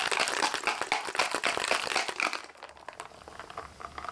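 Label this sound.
cocktail shaker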